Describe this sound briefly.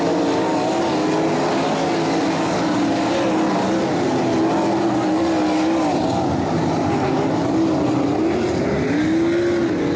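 Several winged sprint car engines running hard at once, the pitch of the pack rising and falling as the cars go around the track.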